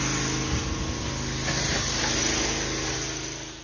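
Small petrol pressure washer engine running steadily, with a high hiss over it, fading out near the end.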